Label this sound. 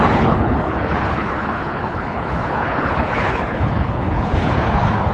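ambient noise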